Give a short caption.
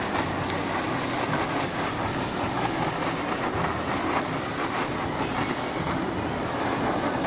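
Handheld gas blowtorch running with a steady rushing hiss as it flame-sears sauced squid on a hot griddle. Frying sizzles and a few light scrapes of a metal spatula run underneath.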